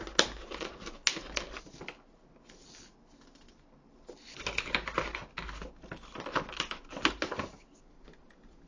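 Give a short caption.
Food packaging being handled: plastic bags and a paper wrapper rustling, crinkling and tearing in irregular bursts with short quiet gaps and a few sharp clicks.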